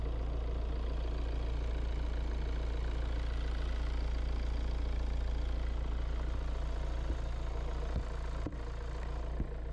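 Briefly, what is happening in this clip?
Hyundai Tucson 2.0 CRDi four-cylinder diesel engine idling steadily, heard up close from the open engine bay.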